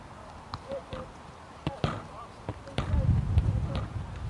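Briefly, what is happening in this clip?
A football is kicked against a boarded wall in a steady rhythm of soft touches.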